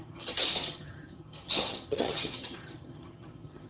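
A black Labrador puppy breathing hard in excitement: two short noisy huffs about a second apart.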